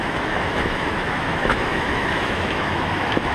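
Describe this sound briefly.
Steady, loud rushing of a mountain creek's fast water.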